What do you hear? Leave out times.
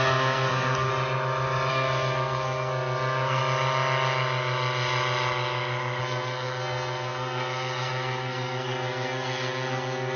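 Paratrike's engine and propeller running steadily in flight overhead.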